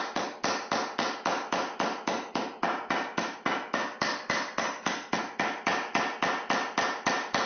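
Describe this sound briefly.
A hammer sinking a tinplate fruit cutout into a hollow carved in a beech block.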